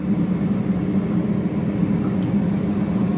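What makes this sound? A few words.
machine hum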